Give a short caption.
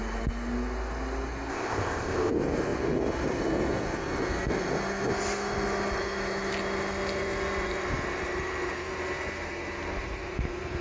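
Railway station ambience: a train's steady mechanical hum, with a few sharp clicks.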